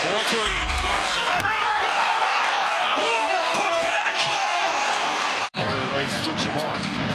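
Basketball game sound from an arena floor: sneakers squeaking on the hardwood court and the ball bouncing over steady crowd noise. The sound cuts out for an instant about five and a half seconds in.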